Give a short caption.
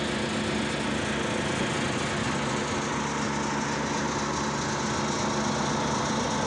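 A homemade belt-driven branch chipper, powered by a small engine, running under load and chewing branches into wood chips: a loud, steady mix of engine noise and the hiss and crackle of chipping.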